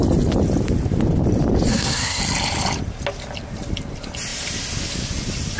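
Urad dal being washed by hand in a pot: the cloudy rinse water is poured off, then fingers swish and rub the soaked dal in the water. A single light knock comes about three seconds in.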